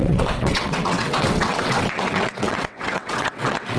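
Audience applauding: many hands clapping irregularly, briefly thinning a little before three seconds in.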